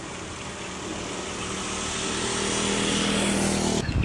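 Motor scooter passing on the road, its engine and tyres growing steadily louder, cut off abruptly about four seconds in.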